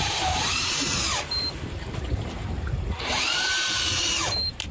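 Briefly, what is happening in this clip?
Electric fishing reel motor winding line up from a deep drop in about seven separate bursts. Each burst is a whine that rises as the motor spins up and falls as it stops.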